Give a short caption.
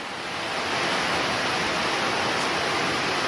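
Water boiling hard in a covered stainless steel stockpot.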